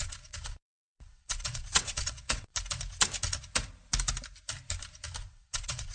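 Mechanical typewriter keys striking in rapid, irregular runs, with a short pause about half a second in and an abrupt stop near the end.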